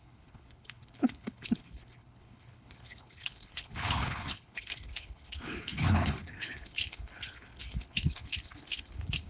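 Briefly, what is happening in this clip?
Light metallic jingling and clicking of a dog's collar and tags as a horse nibbles at the dog's neck.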